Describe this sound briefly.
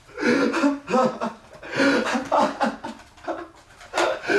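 A man laughing in repeated bouts, with breaths between them.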